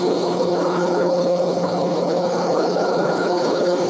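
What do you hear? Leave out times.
A small electric motor running steadily: an even whir with a few held tones.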